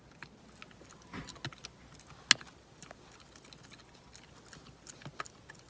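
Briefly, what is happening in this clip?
A dog chewing: sparse soft crunches and clicks.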